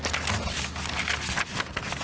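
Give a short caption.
Sheets of paper rustling and crinkling as they are handled close to a podium microphone: an irregular run of small crackles and clicks. A low steady hum sits underneath.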